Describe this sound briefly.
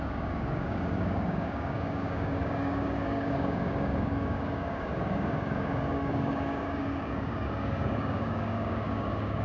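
Cog railway diesel locomotive pushing a passenger coach uphill.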